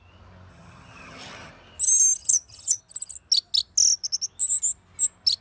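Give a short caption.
Male orange-headed thrush singing in repeated bursts of rapid, high, sweeping whistled notes.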